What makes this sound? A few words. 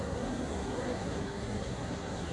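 wind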